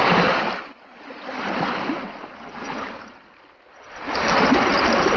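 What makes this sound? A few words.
waves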